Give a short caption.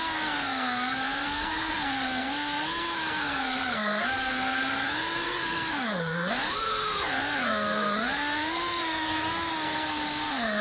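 GEPRC Cinelog 35 cinewhoop's brushless motors and ducted propellers whining in flight, the pitch dipping and swelling with each throttle change.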